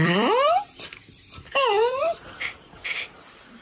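Small dog vocalizing: a whine-like call that rises in pitch over most of a second, then a shorter dipping call about two seconds in. The dog is warning another dog away from its food.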